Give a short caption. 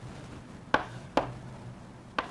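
Chalk on a chalkboard as lines are drawn: faint scratching strokes broken by about five sharp taps.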